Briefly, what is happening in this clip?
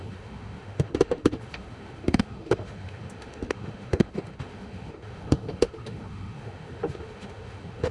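Small hammer tapping small nails through new leather into the wooden paddle of a fireplace bellows: sharp irregular taps, often two or three in quick succession, over a steady background hiss.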